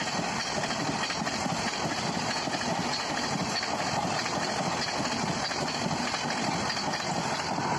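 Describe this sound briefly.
A WAP-7-hauled express of LHB coaches running past close at speed: a steady loud rush of rolling noise and wind, with a quick clatter of wheels over the rail joints.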